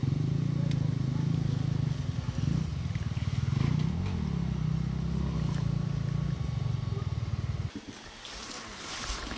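Enduro dirt bike engine running at low, steady revs, with a brief blip of the throttle about three and a half seconds in; the engine note stops abruptly about seven and a half seconds in, and some scuffling noise follows near the end.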